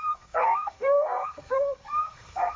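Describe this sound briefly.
A pack of beagle hounds baying, several voices overlapping: first one long held bawl.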